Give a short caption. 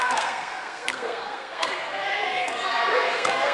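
A basketball being dribbled and bouncing on an indoor gym court during a game, with shouting players and spectators echoing around the hall.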